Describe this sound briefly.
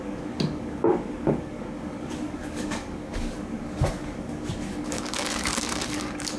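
Clear plastic bag crinkling as it is handled and pulled off a plastic model airplane wing.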